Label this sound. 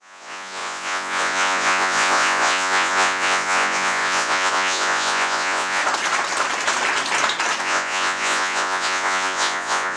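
applause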